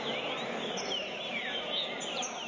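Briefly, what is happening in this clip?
Several green-winged saltators (trinca-ferro) singing at once.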